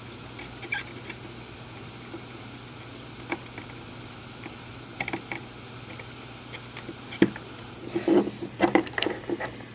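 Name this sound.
soldering iron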